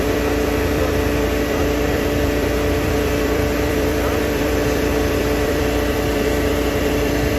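BMW engine idling steadily at operating temperature, heard from beneath the car by the exhaust, a constant low rumble with a steady hum.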